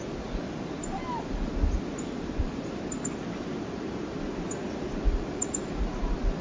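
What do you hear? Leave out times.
Steady outdoor rush of wind and water at a river shore, with low wind buffets on the microphone now and then and many short, sharp high ticks scattered through it.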